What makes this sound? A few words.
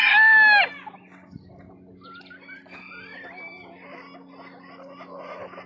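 chicken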